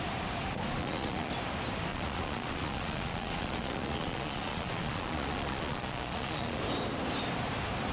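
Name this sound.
outdoor ambience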